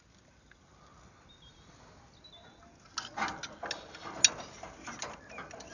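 Metal grill tongs and a rack of spare ribs clinking and scraping against the metal rib rack and cast grate of a Rösle Videro G4-S gas grill as the ribs are set in place: a run of irregular metallic clicks starting about halfway through, the sharpest about three-quarters of the way in.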